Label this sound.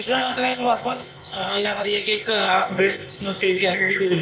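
bird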